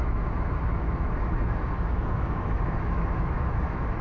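Steady road and engine noise inside a moving car's cabin: an even low rumble with a faint steady hum above it.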